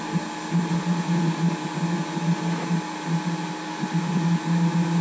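Handheld hot-air rework gun blowing steadily on an LED module, a rush of air with a low motor hum that keeps cutting in and out, heating a surface-mount LED pixel to reflow it.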